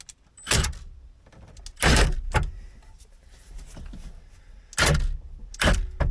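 Cordless drill/driver run in several short trigger bursts, driving fasteners into the dash panel.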